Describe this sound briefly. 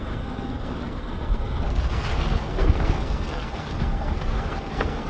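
Water rushing along the hull of a small sailboat under way while motor sailing, with wind buffeting the microphone.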